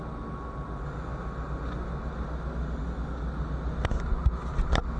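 Steady low rumble on a ship's open deck, with two sharp knocks about four and five seconds in.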